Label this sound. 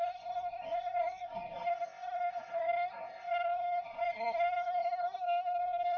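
siren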